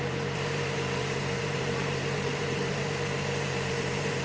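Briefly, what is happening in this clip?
Steady mechanical hum of machinery running at an even pitch, a low engine-like drone with no change in speed.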